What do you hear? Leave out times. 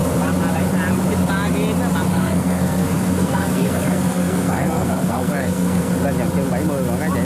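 Kubota DC70 Pro combine harvester with a 75-horsepower engine, running steadily under load as it harvests rice on tracks through soft mud. It makes a loud, continuous drone.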